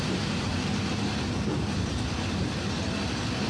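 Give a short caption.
Mercedes-Benz OM-924 LA four-cylinder inline diesel engine of an OF-1721 BlueTec 5 city bus running steadily, heard through a holed exhaust.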